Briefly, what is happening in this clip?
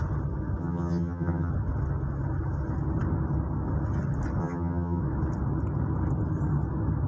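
Car driving, heard from inside the cabin: a steady rumble of engine and tyres on a rough road surface, with a few short clicks and ticks now and then.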